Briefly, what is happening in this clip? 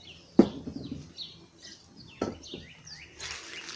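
Small birds chirping throughout.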